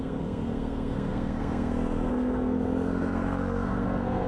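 Motor vehicle engines running in slow road traffic: a steady engine hum over road noise that grows a little louder over the first two seconds, then holds.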